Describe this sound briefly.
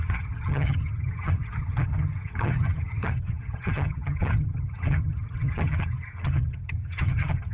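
Water slapping and splashing around a stand-up paddleboard and its paddle strokes, recorded by a board-mounted GoPro with a steady low wind rumble on its microphone.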